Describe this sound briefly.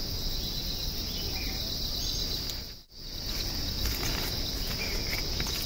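Steady high-pitched insect chorus of crickets or cicadas.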